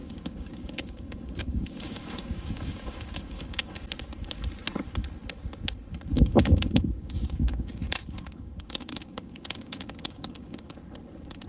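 Campfire crackling and popping in irregular sharp snaps, with a brief patch of low thuds about six seconds in.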